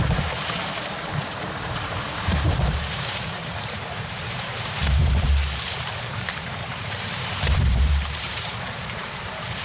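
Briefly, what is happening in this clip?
Hydraulic ram pump cycling.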